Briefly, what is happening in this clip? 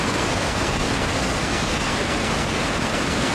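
Brandywine Falls' 70-metre waterfall: a steady, even rush of falling water.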